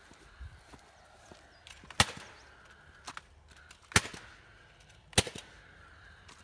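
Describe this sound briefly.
KMR cordless gas stapler firing fencing staples: eight sharp shots.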